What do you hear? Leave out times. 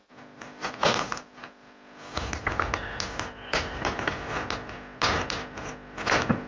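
Clear plastic clamshell food container clicking and crackling as it is handled and its lid is opened.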